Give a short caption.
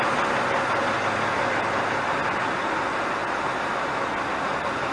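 Freightliner semi-truck's diesel engine idling, a steady even noise with a faint low hum.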